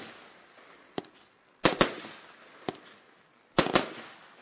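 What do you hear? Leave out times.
Riakeo & Röder Nishickeria 30 mm consumer firework cake firing.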